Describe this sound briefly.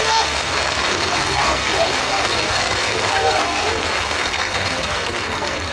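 Football stadium crowd.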